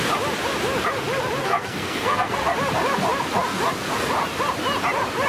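Several stray dogs barking and yelping at one another in rapid, overlapping short barks: a territorial squabble between local dogs and newcomers.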